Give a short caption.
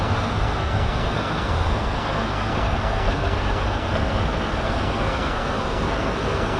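Allis-Chalmers 190XT tractor engine running steadily under load while it drives a Gehl 750 forage harvester chopping standing corn for silage.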